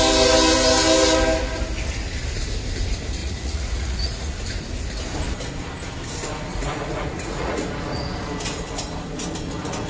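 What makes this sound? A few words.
train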